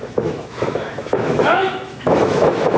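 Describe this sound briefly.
Voices of people calling out and talking in a small hall around a wrestling ring.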